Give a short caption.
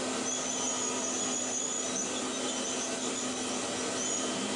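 Ultrasonic dental scaler with water spray working on a dog's teeth to remove tartar: a steady hiss with a low hum underneath and short high-pitched whines on and off as the tip works along the teeth.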